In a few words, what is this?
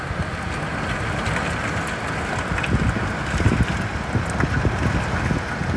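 rain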